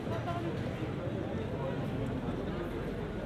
Istanbul Soundscape, Sunday 16:40 Tunel
soundscape on Sunday at 16:40 Tunel, for New Maps of Time workshop
14 February 2010, 23:01